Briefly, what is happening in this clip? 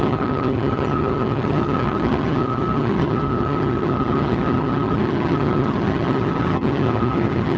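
Steady din of heavy construction machinery with engines running: a constant low drone and hum, and a high beep repeating rapidly and evenly throughout. The hydraulic hammer is not striking.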